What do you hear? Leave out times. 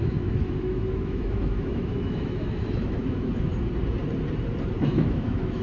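Electric commuter train pulling away from a station and accelerating, heard from inside the front car behind the driver's cab. A motor whine rises in pitch over the rumble of wheels on rails, growing louder as the train gathers speed.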